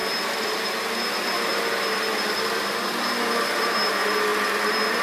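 Steady background hiss and hum with a thin, constant high-pitched whine and no distinct events.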